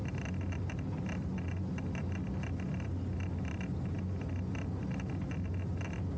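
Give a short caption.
Motorboat engine running steadily at cruising speed, a constant low drone with water rushing along the hull as the boat runs through open water.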